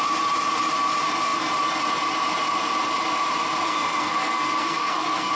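Hair dryer running steadily, blowing air with a constant high whine from its motor.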